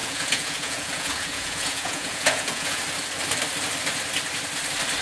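Steady background noise: a low rumble and hiss, with a few faint clicks, the sharpest about two and a half seconds in.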